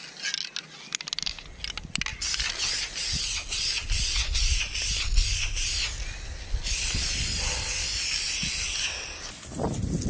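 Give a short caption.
Aerosol spray can of flat black vinyl and fabric dye hissing in many short passes, with brief breaks between them, as a coat is sprayed on.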